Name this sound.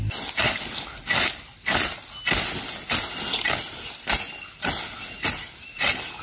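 hoe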